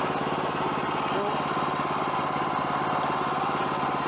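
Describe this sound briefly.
Gas engine of a Woodland Mills portable bandsaw mill running steadily under throttle.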